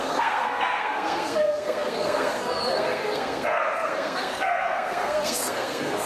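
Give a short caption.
A dog yipping and whining again and again, over people talking in a large hall.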